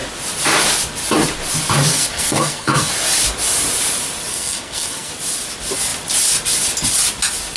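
Paint roller spreading semi-gloss latex paint on drywall, a run of short rubbing strokes about one or two a second.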